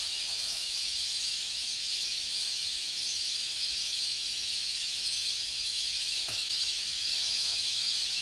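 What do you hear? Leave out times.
Massed calling of a huge flock of migratory waterbirds, thousands of voices merging into a continuous high-pitched hiss-like chorus that grows slightly louder as more birds take to the air.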